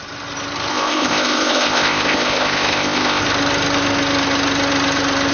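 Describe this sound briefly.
Massey Ferguson 1035 DI tractor's three-cylinder diesel engine running.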